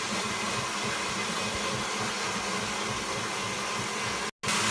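Electric stand mixer's motor running steadily, a continuous whirr as it beats the tiramisu mixture. It breaks off for a moment near the end.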